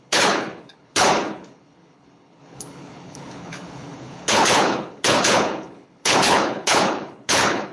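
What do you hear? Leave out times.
A 9mm Arex Delta Gen 2 L pistol fired at an indoor range.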